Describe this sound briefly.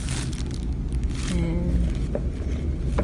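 Clear plastic wrapping on a new air fryer crinkling and scraping in irregular bursts as the fryer is handled by its basket handle.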